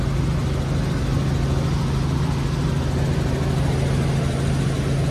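Helicopter in flight, heard from inside the cabin: the rotor and engine drone steadily with a strong low hum.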